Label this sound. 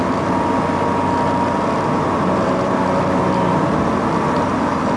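ship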